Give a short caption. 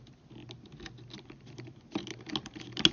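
Small plastic clicks and taps from an S.H. MonsterArts Godzilla 1962 action figure being handled while its jaw piece is pressed into place.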